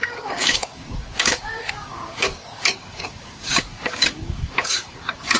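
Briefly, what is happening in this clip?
A knife blade chopping into a green bamboo stem.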